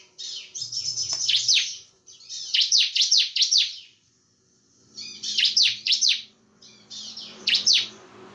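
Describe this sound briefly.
Caged bar-winged prinia (ciblek) singing hard.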